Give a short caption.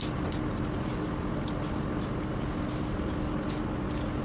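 Small, scattered clicks and scrapes of a kitchen knife paring the skins off garlic cloves, with a steady hum under them.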